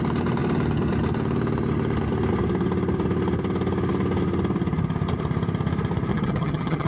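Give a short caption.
Small gasoline boat engine running steadily, its note shifting slightly a couple of times.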